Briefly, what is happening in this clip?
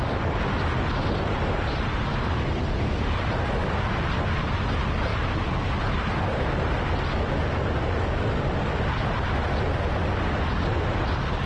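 A motor vehicle's engine running steadily with a constant loud drone and low rumble, mixed with noise from the ride itself.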